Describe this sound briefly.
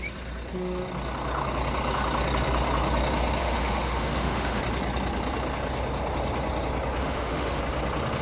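Heavy diesel engines of trucks and an excavator running steadily.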